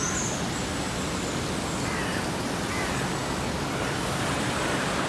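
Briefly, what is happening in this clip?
Steady outdoor background noise, an even hiss.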